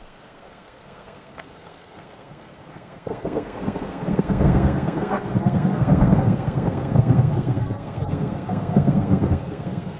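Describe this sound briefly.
A thunderstorm: faint steady noise.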